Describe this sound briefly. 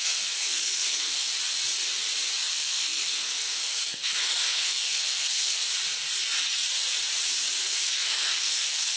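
A continuous hiss that swells and eases in waves, with a few short sharp clicks.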